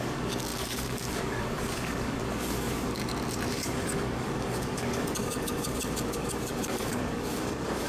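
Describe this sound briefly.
A chef's knife slicing through a crisp panko-breaded fried pork cutlet on a wooden cutting board: runs of crunching crackles from the crust, with a few sharp knocks on the board, over a steady background hum.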